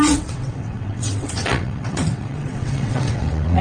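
A strip of adhesive tape pulled off the roll and torn off: a few short rasping bursts, the loudest about one and a half seconds in.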